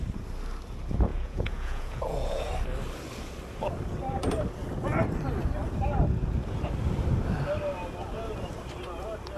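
Wind buffeting the microphone on a fishing boat running through rough, choppy sea, with the rush of water along the hull.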